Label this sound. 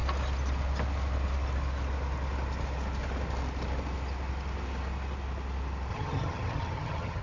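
diesel engine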